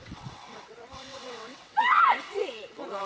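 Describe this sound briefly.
People talking back and forth.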